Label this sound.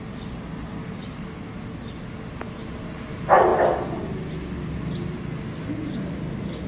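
dog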